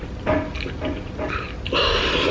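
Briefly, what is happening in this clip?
A man eating spaghetti with a fork: a few short, sharp breaths through the nose.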